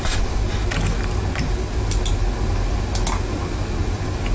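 Scattered light clicks of a computer mouse and keyboard, about seven or eight, some in quick pairs, over a faint steady low hum.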